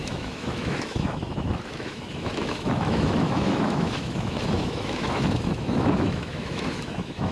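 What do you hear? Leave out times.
YT Tues 29 downhill mountain bike ridden fast down a loose dirt-and-gravel trail: tyres rolling and skittering over gravel, the bike rattling and knocking over bumps, with wind on the microphone.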